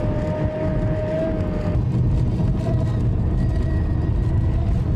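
Car driving along a country road, heard from inside the cabin: a steady engine and tyre rumble, with a steady high whine over it for the first two seconds that then fades down.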